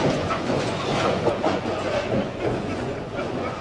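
Bowling alley din: a steady rolling rumble with irregular clatter from bowling balls on the lanes and the ball return.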